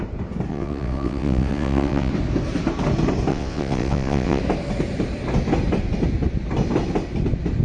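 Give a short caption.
A TGV passenger train passing on the tracks.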